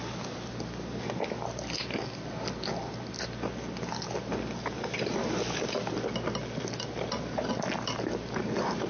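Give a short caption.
Close-up eating sounds: biting and chewing okonomiyaki and a rice ball (onigiri), with many irregular short clicks and wet mouth sounds.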